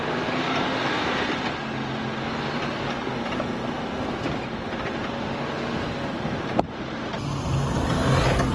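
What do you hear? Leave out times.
1994 Isuzu Trooper engine working hard in four-wheel drive as it drives through loose sand and dirt, the wheels churning up dirt.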